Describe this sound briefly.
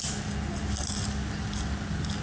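Crunching of crispy flour-coated fried chicken being bitten and chewed.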